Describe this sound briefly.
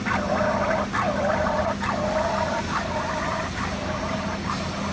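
Mitsubishi EA8 sinker EDM machining with its electrode submerged in the dielectric tank: a steady machine noise with gurgling from the fluid.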